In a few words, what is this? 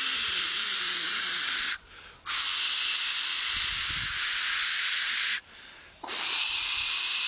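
hiss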